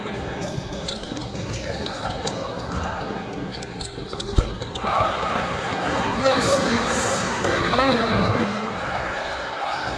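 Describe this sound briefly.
Basketball bouncing on a hardwood court during live play in a large hall.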